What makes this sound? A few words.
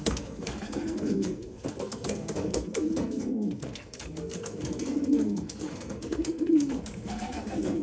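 pigeon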